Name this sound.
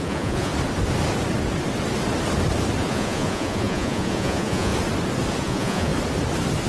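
noise track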